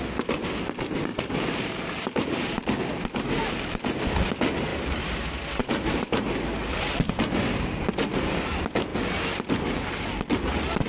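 Many fireworks and firecrackers going off at once: a dense, continuous crackle with frequent sharp bangs, several a second.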